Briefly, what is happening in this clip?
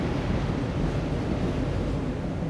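Outdoor street noise picked up by a phone's microphone.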